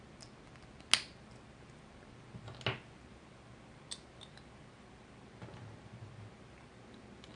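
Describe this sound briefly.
Small hard plastic parts of a Playmobil figure clicking and snapping as they are handled and pressed together: a handful of short sharp clicks with quiet between.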